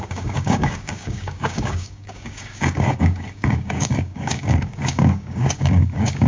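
Woofer of an LAcoustics X15 HiQ passive monitor speaker pushed in by hand, its voice coil scraping and rubbing in the magnet gap with irregular scratchy clicks. The coil has overheated and is rubbing, the burnt-out fault that left the speaker open.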